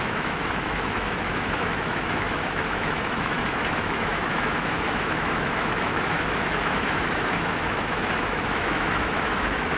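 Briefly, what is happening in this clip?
Light rain falling steadily, an even unbroken hiss of drops.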